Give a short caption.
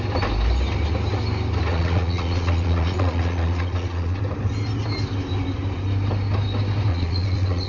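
Heavy diesel earthmoving machinery working: a deep engine rumble that rises and falls with load, over high metallic squeals and occasional knocks.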